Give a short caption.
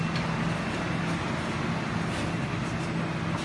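Interior noise of an older Bombardier-built Guangzhou Metro Line 1 car in motion.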